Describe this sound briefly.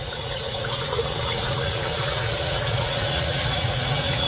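Tap water pouring from a BWE waterfall-spout vessel sink faucet into a ceramic vessel basin.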